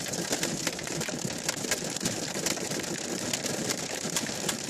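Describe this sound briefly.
Small hail falling with rain, a dense, steady patter of countless tiny hits.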